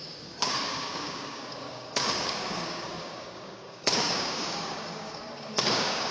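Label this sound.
badminton racket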